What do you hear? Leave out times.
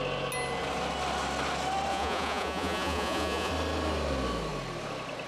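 Bobcat MT85 mini track loader's engine running as the machine drives.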